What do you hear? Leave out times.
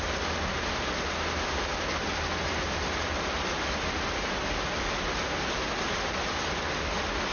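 Steady rain falling, an even hiss with no break.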